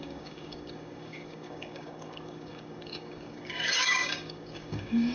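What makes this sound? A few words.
cutlery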